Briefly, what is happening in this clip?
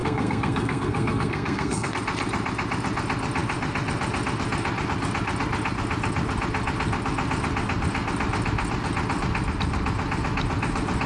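Diesel engine of a four-wheel boom lift running steadily with a fast, even pulse, powering the hydraulics as the boom raises and swings the work basket.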